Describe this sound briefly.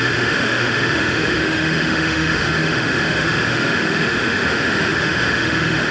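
Single-engine light aircraft's piston engine and propeller running steadily at takeoff power through the takeoff roll and climb, heard from a camera mounted under the wing.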